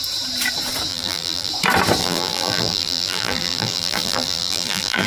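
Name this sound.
sticks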